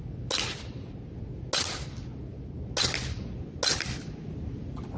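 Sig Sauer Air P320 X-Carry CO2 blowback BB pistol firing four shots, each a sharp crack, about a second apart with a shorter gap before the last. Two fainter clicks follow near the end.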